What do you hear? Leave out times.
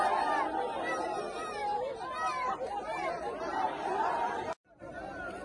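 Crowd of many voices talking and calling out at once.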